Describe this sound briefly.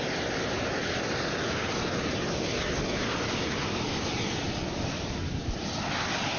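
Match heads igniting one after another along a row of upright matches, a continuous crackling hiss.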